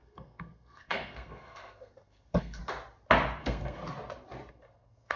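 A Dell plastic keyboard being handled: a few light clicks and a rustle, then several knocks as it is turned over and set down upside down on a plastic kitchen scale, the loudest about three seconds in, with a last tap near the end.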